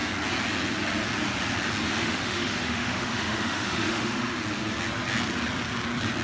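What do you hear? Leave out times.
A pack of motocross bikes racing by together, their engines at high revs blending into one loud, continuous noise.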